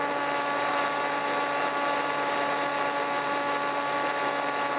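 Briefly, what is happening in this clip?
An RC plane's motor and propeller run with a steady whine, heard close up from the camera on board in flight.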